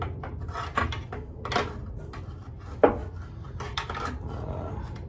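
A pry bar scraping and knocking against a rusted sheet-metal exhaust manifold heat shield as it is levered loose, with several sharp metallic clanks, the loudest about three seconds in.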